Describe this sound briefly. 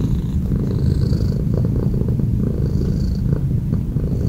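Domestic tabby cat purring steadily and close up.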